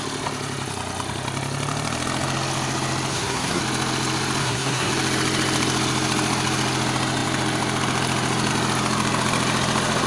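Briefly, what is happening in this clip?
Sonalika mini tractor's diesel engine running steadily under load, driving a rear PTO rotavator that churns the soil as the tractor tills between crop rows.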